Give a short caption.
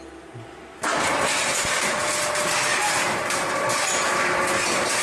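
Sheet-metal slitter cutting galvanized steel coil into narrow strips.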